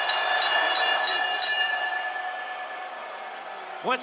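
Boxing ring bell struck rapidly, about seven strikes at roughly three a second, then ringing out and fading over faint crowd noise.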